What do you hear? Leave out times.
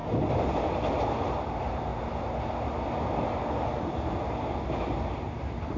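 A train's running noise heard from inside a carriage as it crosses a steel truss bridge, a loud steady rumble with wheel clatter on the rails.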